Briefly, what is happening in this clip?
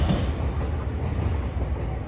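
Freight train running along the line, its low rumble slowly fading as it moves away, with a few faint wheel clicks.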